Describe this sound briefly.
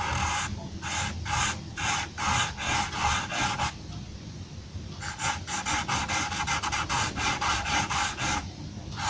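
Charcoal pencil scratching across drawing paper in quick back-and-forth shading strokes. The strokes come in runs.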